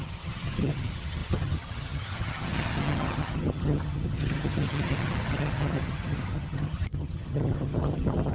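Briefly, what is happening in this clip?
Wind buffeting the microphone over small waves breaking and washing up a sandy beach, a steady rushing noise with heavy low rumble.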